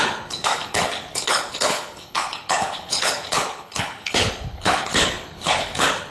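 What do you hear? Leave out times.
Tap shoes' metal taps striking the floor, unaccompanied.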